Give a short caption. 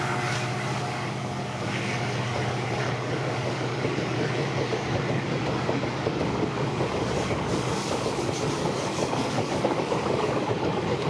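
EMD WDP4D diesel locomotive approaching, its engine humming and growing louder.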